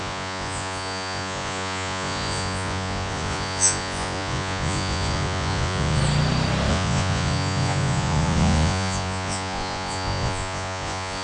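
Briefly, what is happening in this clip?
Outdoor garden ambience.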